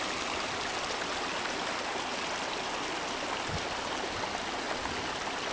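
Small mountain stream running over a rocky bed: a steady, even rush of water.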